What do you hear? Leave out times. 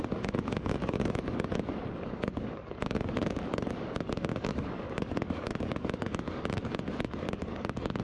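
Aerial fireworks display.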